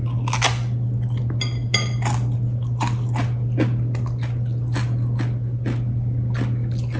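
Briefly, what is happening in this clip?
A One Chip Challenge tortilla chip being bitten and chewed: a run of irregular crisp crunches.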